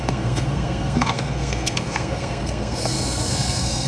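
Light clicks and rustles of paper and binder handling, then an even, high hiss for just over a second near the end, over a steady low hum.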